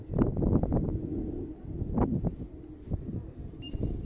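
Wind noise rumbling on the microphone, with a cluster of sharp knocks about half a second in and a few more around two seconds in.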